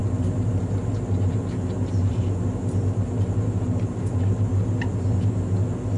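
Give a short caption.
Close-up chewing and biting of a soft burger bun, with small wet mouth clicks scattered through, over a steady low hum.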